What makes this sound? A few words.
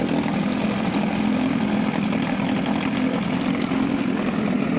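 outboard motor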